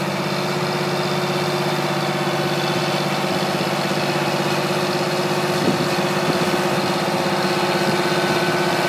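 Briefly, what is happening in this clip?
Large John Deere diesel tractor engine running steadily under load while it drives a Reck silage spreader into a silage pile, a constant even drone that barely changes.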